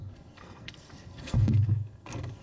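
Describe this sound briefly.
A canoe's hull knocked and bumped a few times, with short rushing, splashy noises at intervals.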